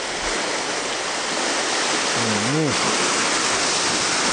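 Steady rush of sea water and surf at the shore. A short voiced sound, rising then falling in pitch, comes about two and a half seconds in.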